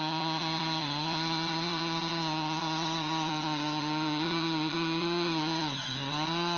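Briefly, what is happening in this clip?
Stihl MS362 59cc two-stroke chainsaw with a 20-inch bar and full-chisel chain.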